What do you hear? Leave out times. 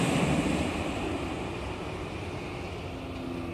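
Analogue TV static: a rough, even hiss that fades out steadily.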